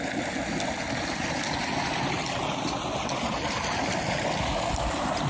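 Steady rush of water gushing from a tubewell outlet into an irrigation channel, with a low bump of wind or handling on the microphone about five seconds in.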